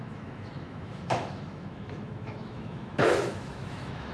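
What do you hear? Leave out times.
A light knock.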